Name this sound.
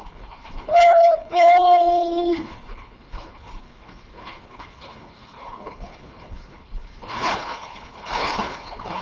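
voice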